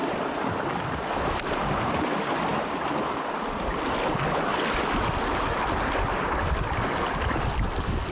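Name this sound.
ocean waves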